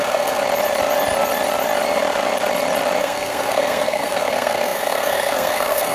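Dashcam recording of car cabin road and engine noise, sped up twenty times into a steady buzzing drone.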